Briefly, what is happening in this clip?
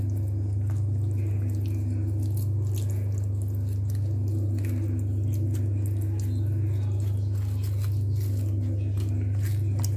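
Hands working raw chicken pieces and potato wedges in a glass baking dish, with faint wet squishes and small clicks, over a steady low hum.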